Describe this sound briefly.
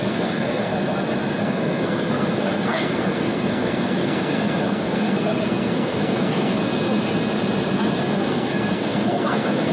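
Steady cabin noise of an Embraer 170 descending on approach, its General Electric CF34-8E turbofan engines running with a low hum and a faint steady high whine, heard inside the cabin.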